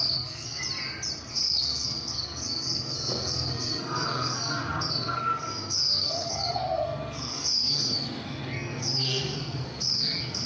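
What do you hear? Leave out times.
Female white-eye (vành khuyên) calling.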